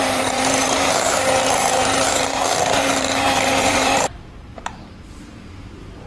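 Electric hand mixer running steadily with its beaters whipping a thick cream cheese and cream mixture, then switched off abruptly about four seconds in. A light click follows.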